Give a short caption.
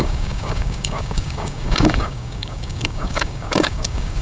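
Handling noise from the FLSUN T1 Pro print head's small plastic and metal parts (fan, heatsink, circuit-board housing) being fitted back together: scattered clicks and taps at irregular intervals, with soft rubbing and rustling between them.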